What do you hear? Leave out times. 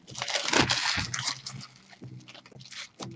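Trading-card pack wrappers and cards being handled.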